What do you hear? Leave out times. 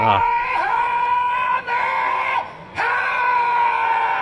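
A man's long, held Kamehameha battle yell shouted through a megaphone.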